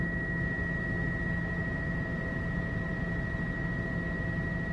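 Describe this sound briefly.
Tour helicopter in steady cruise, heard from inside the cabin: a constant drone of engine and rotor with a steady high whine over a low hum.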